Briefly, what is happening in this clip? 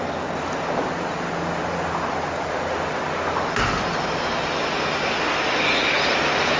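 EH500 electric locomotive hauling a freight train on approach, its running noise growing steadily louder.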